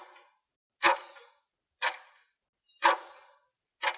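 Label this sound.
timer tick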